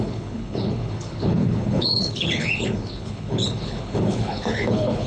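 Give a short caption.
Parrot nestlings in a wooden nest box cheeping.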